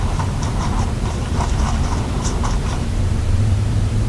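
A small applicator stirring and scraping eyebrow dye in a plastic case: a run of faint, short scratches and ticks that stops about three seconds in.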